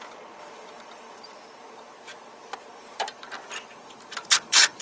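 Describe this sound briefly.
Irregular metallic clinks and taps of hand tools against a steel gear puller fitted to the crankshaft timing gear of a Ford 4.9-litre inline-six engine.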